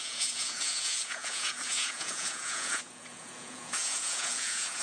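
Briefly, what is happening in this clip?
Handheld compressed-air blow gun hissing in long blasts, blowing the cleaning solution off freshly ultrasonic-cleaned gun parts to dry them.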